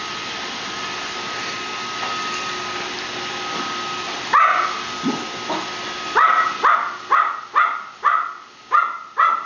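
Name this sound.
dog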